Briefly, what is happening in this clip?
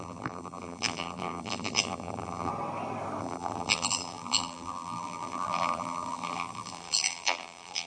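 Metal buckles of a full-body safety harness clicking and clinking repeatedly as the leg straps are fastened and adjusted, over a steady background hum.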